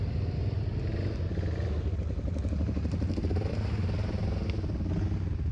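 Dirt bike engine running on a trail ride, heard close from a helmet camera, its pitch rising and falling with the throttle.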